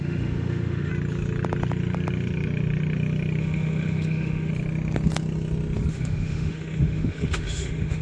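An engine running steadily with a low hum, joined by a few light clicks and knocks.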